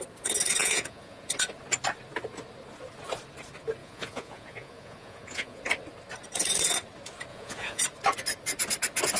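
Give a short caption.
Irregular metal clicks, taps and rattles of hand work on a PTO sheave as V-belts are lined up on it and a bolt is set through its hub, with a few louder clattering bursts scattered through.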